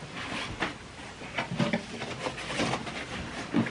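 Irregular light knocks, scuffs and rustling as an old wooden tackle box that serves as a seat is handled and lifted.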